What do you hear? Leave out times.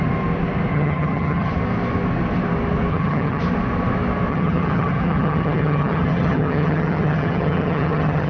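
Running noise heard inside an electric commuter train: a steady rumble of wheels on rail, with a few thin high tones that drift slowly in pitch.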